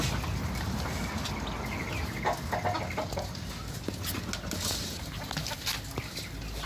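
Caged quail calling in short clucks and peeps, with scattered sharp clicks and taps among them.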